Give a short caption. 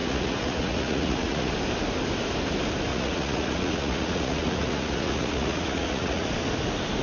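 River water rushing steadily over the riverbed, an even wash of noise with no change.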